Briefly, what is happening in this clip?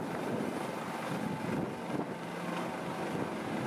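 Loud, steady engine drone.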